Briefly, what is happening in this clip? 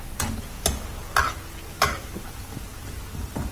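A spatula stirring onions and ginger frying in oil in a non-stick frying pan.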